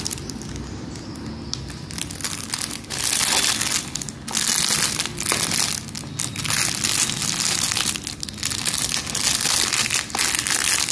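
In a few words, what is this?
plastic wrapping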